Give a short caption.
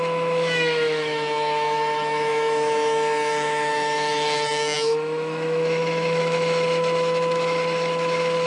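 DeWalt DW735X thickness planer running with a steady high whine.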